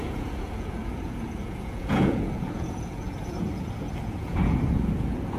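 Diesel engine of a Scania K310IB coach running low as it creeps up the ferry's loading ramp, a steady rumble with a brief sharp noise about one and a half seconds in and a louder stretch near the end.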